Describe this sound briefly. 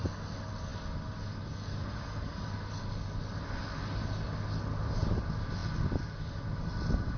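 2013 John Deere combine harvesting wheat with its draper header, heard close by alongside a John Deere tractor pulling a grain cart: a steady, heavy diesel drone with the whir of the threshing machinery.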